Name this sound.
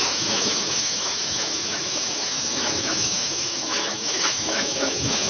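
sizzling masala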